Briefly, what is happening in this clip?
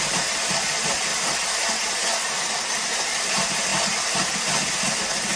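Electric hand mixer with a whisk attachment running steadily in a glass jar, whipping stiff, still sticky shea butter with liquid oil into a whipped body butter.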